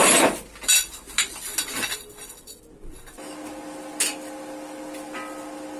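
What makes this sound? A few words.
metal parts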